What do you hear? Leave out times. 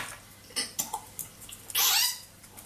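Paper wrappers of Hubba Bubba gum cubes crinkling and crackling as they are picked open by hand, a dense run of small crackles.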